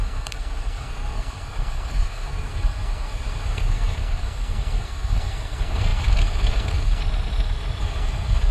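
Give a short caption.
Motorcycle riding at road speed, heard from a camera on the rider: a steady low rumble of engine and wind on the microphone, with a few small sharp clicks.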